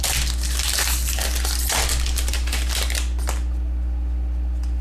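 Clear plastic card-pack wrapper crinkled and pulled open by hand: a run of crackles and rustles, loudest about two seconds in, that dies away a little after three seconds. A steady low electrical hum runs underneath.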